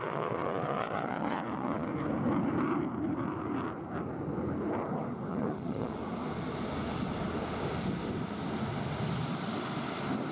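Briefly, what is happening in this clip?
F/A-18F Super Hornet's twin General Electric F414 jet engines: a jet passing with its noise falling in pitch, settling into a steady rumble with a high turbine whine.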